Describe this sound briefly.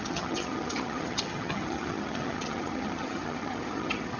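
Close eating sounds.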